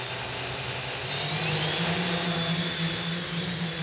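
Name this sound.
quadcopter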